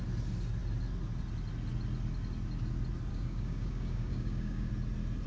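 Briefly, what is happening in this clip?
1951 Chevrolet pickup's engine, still cold and not yet warmed up, running steadily at low speed as the truck creeps away, heard from inside the cab.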